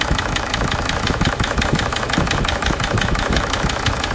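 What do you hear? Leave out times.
Mercedes Sprinter five-cylinder diesel engine idling with a steady rapid knock, heard close up in the engine bay, while injector number 2 is unplugged.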